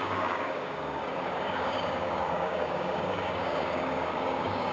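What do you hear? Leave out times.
Hovering helicopter's rotor and turbine engines running steadily, heard across the water as a loud continuous noise with a pulsing low end.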